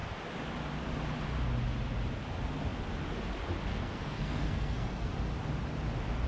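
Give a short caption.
Steady noisy ambience of an elevated subway station.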